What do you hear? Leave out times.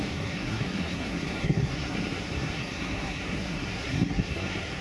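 Jet engines of an Air France Boeing 777-200ER running with a steady high whine.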